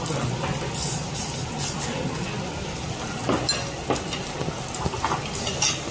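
Beef ribs sizzling on a grill, a steady hiss, with a few sharp clicks in the middle and near the end.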